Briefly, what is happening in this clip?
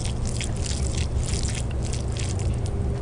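Close-miked eating sounds: a hand squishing rice and curry gravy together, and chewing, made of many small wet clicks.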